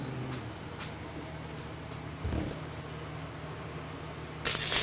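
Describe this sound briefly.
Stick (arc) welding.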